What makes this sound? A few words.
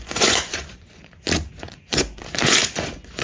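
slime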